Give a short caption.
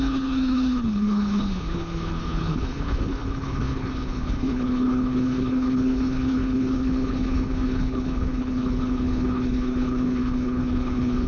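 Sport motorcycle's engine heard from the rider's seat.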